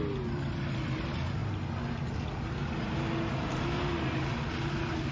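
Off-road 4x4 truck or jeep engine running under load, its revs rising and falling several times over a steady low rumble.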